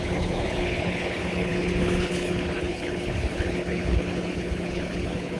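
A steady low motor hum under outdoor background noise, with irregular low rumbles of wind on the microphone.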